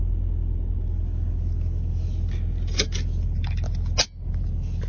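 Steady low rumble of an idling semi-truck engine heard inside the cab, with a couple of sharp knocks about three and four seconds in as the phone is handled.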